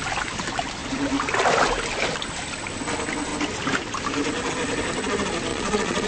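Steady rush of water flowing over rocks, with scattered clicks and faint humming tones on and off over it.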